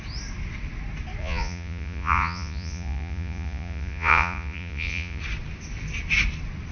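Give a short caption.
Small birds chirping faintly and repeatedly.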